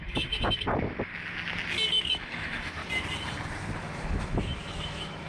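Vehicle running noise: a steady rumble with a few sharp clattering knocks near the start and short high squeals, with people's voices.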